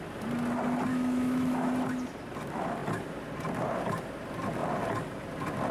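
Windscreen wiper mechanism of an Iveco-based Laika camper running just after its broken linkage was repaired and greased, the blades sweeping the glass with a scrape and knock about once a second. An arm is knocking against the other one, which the owner takes for a matter of adjustment. A steady low hum sounds for about two seconds near the start.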